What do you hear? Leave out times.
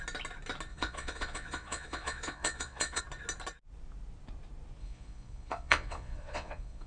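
A long metal spoon stirring milk in a glass measuring jug, clinking rapidly against the glass sides.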